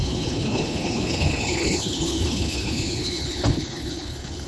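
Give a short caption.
A tram passes with a steady rumble of wheels on rail.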